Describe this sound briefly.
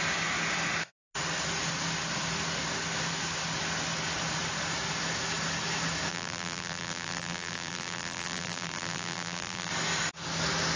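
Large sawmill log band saw and its carriage machinery running with a steady hum and hiss.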